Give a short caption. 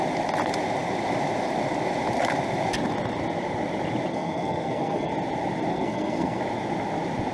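Rushing river water, a steady roar of flowing water, with a few faint clicks and knocks.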